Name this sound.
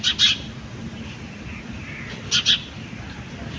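cat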